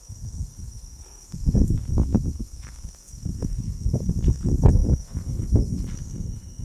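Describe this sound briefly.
Wind buffeting the microphone in irregular low rumbling gusts, with a faint steady high whine underneath.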